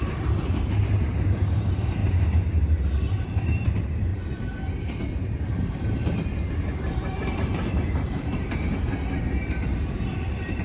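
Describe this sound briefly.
BNSF double-stack intermodal freight cars rolling past close by: a steady heavy rumble of steel wheels on rail with clickety-clack from the wheels over the rail joints and occasional faint high wheel squeal.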